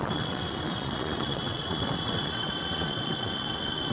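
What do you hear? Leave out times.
Wind buffeting the microphone on a moving vehicle, over a steady rush of road and engine noise at cruising speed.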